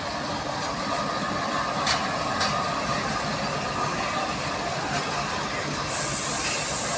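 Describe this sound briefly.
Diesel locomotive engine running steadily as it rolls slowly past hauling passenger coaches.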